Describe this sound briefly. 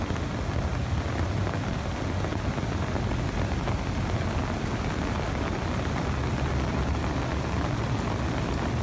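Steady rain and floodwater rushing down a drainage channel, churning over stepped concrete drop structures, as an even, continuous wash of noise.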